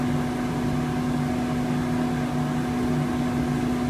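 A steady low hum over a faint background hiss, with no other sound events.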